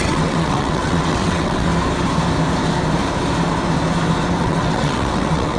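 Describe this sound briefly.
An engine running steadily: a constant low hum over a rushing noise.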